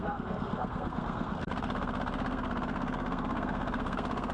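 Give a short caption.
Single-cylinder diesel engine of a công nông farm cart running under load with rapid, even firing pulses as it hauls a cartload of firewood along a dirt track.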